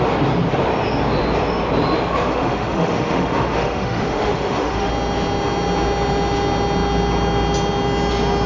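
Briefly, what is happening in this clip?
Interior of a Hawker Siddeley H5 subway car running, a steady rumble of wheels and car body.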